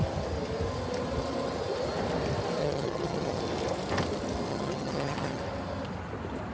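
Still R20-16 electric forklift driving: its electric drive motor whines, gliding up and down in pitch as it speeds and slows, over a hiss of tyres on a wet, gritty surface that fades about five and a half seconds in. A few sharp clicks come through.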